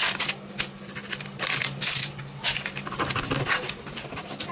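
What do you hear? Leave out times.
A small kitchen knife cutting tomatoes, and hands handling vegetables on a paper-towel-covered surface: scattered short scrapes, taps and rustles.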